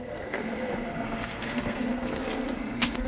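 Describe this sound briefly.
RC rock crawler's 550-size brushed electric motor and gear drivetrain whining under throttle, the pitch wavering up and down as the throttle and load change while it climbs over rock.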